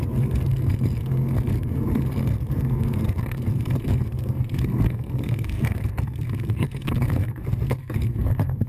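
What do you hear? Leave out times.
Speedboat engine running hard at speed, heard from on board as a steady, loud low drone mixed with wind noise.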